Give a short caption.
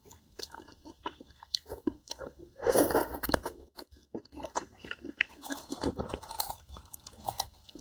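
Close-miked chewing of crisp food: a steady run of small crunches, broken now and then by louder bites.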